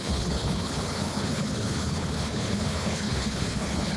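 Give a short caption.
Dornier 228's twin turboprop engines running as it taxis.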